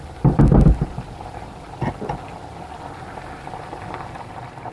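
A wooden spoon scrapes and knocks against the pan a few times, loudest within the first second, with two lighter knocks about two seconds in. Under it, a tomato stew with canned fish simmers with a faint steady bubbling.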